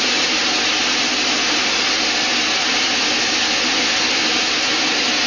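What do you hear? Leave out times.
Steam locomotive standing at rest, blowing off steam with a loud, steady hiss.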